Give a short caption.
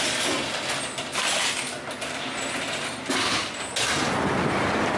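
A steel door being opened and pulled shut: a few sharp knocks and clatters.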